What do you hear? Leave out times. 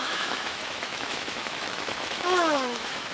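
Steady rain falling on the tent fabric, heard from inside the tent, with scattered heavier drops ticking.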